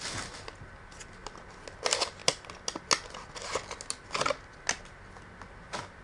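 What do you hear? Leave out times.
Puzzle packaging being handled and opened by hand.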